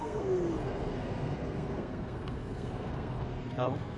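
Steady outdoor background noise, a low rumble and hiss like distant traffic. A voice trails off in a long falling tone at the start, and a brief voice sound comes just before the end.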